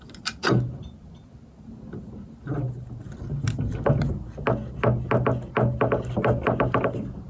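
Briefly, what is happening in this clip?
Irregular knocks, clicks and clatter of hard objects being handled.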